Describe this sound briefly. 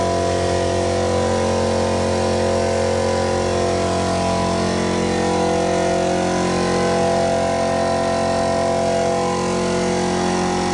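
Electric drive motor of a metal-detector conveyor belt running steadily, a constant mechanical hum made of several held tones that waver slightly in pitch.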